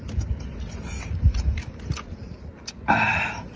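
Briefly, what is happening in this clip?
A man eating noodles: quiet chewing with small clicks.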